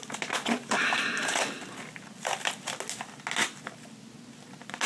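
Hands handling a corrugated cardboard target and a crossbow bolt: crinkling rustles and irregular clicks and taps, with a sharp click near the end.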